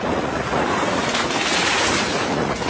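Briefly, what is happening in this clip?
Helicopter turbine and rotor noise under heavy wind buffeting on the microphone as the helicopter rolls over on its pad and its main rotor blades strike and break apart.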